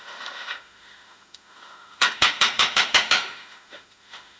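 Smart Parts Vibe paintball marker firing a rapid string of about eight shots in just over a second, each a sharp pop.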